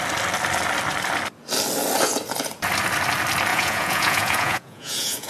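Pot of seafood steamboat soup with noodles at a rolling boil: a dense bubbling hiss that cuts off and restarts abruptly three times. Near the end a shorter, quieter stretch as noodles are slurped.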